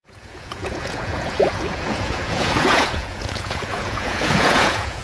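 Sea waves washing in on the shore at high tide, swelling twice, about halfway through and near the end, over a steady rumble of wind on the microphone. The sound fades in after a brief silence at the start.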